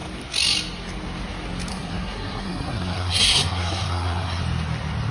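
Outdoor street ambience: a steady low traffic hum that swells from about two and a half seconds in, with two short high bird chirps, about half a second in and about three and a half seconds in.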